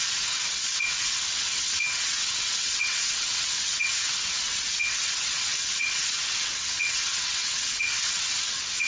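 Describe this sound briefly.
Two wire drum brushes swept in continuous circles on a practice pad, a steady hiss that swells slightly with each stroke.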